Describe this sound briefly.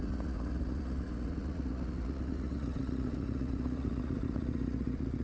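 Twin-cylinder adventure motorcycle engine running at a steady cruise with an unchanging engine note, with some clatter mixed in.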